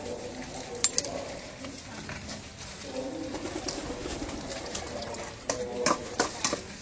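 Metal ladle and spoon clinking and scraping against a stainless steel bowl as food is stirred, a few single clinks early on and then a quick run of five or six near the end.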